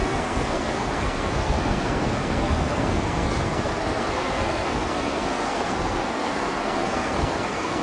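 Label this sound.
ocean waves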